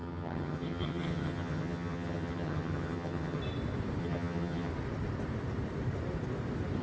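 Steady road traffic noise from motorcycles, auto rickshaws and cars passing through a city junction. Two brief high beeps stand out, one about half a second in and one about three and a half seconds in.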